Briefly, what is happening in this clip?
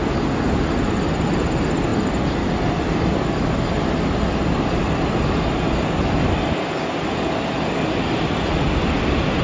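Four-engine Boeing 747 landing.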